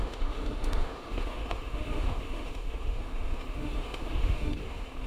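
Mountain bike ridden over forest singletrack, heard from the rider: a steady low rumble of tyres on dirt and air rushing past, with scattered clicks and rattles from the bike over roots.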